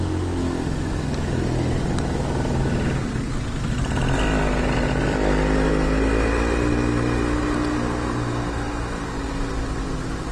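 Motor vehicle engine running nearby, growing louder about three and a half seconds in and fading over the following seconds as it passes.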